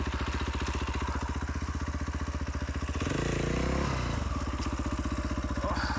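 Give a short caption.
Off-road dirt bike engine close up, revving up and down a few times at low speed over rough ground.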